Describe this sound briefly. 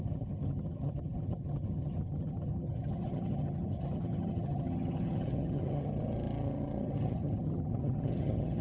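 Blueprint Engines 540 big-block Chevy V8 heard from beneath the truck, idling loud and steady.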